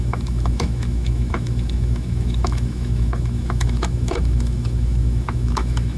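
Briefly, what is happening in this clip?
Small clicks and taps of a precision screwdriver and tiny screws against the plastic and metal of an Alienware 17 laptop's underside as screws are taken out.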